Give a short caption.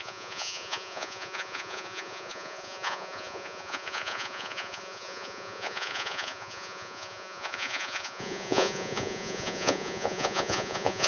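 Hand pop rivet gun being squeezed over and over to set rivets in a plastic golf cart cowl: a run of sharp metallic clicks and snaps.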